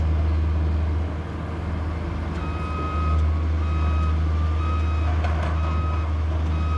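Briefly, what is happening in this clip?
Heavy earthmoving machine's diesel engine running steadily.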